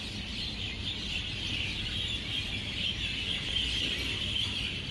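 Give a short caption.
A dense chorus of many birds chirping and chattering continuously, over a low steady rumble of city background.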